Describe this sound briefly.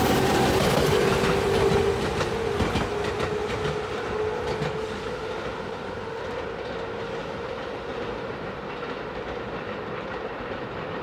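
JR 213 series electric commuter train pulling out and accelerating away: its motor whine rises slowly in pitch over the wheels' clickety-clack on the rail joints.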